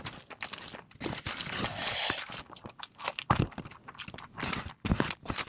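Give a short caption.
Close-miked eating: wet chewing and lip-smacking of mouthfuls of rice, with the hand scooping and squeezing rice on a banana leaf, heard as a dense run of irregular clicks and smacks.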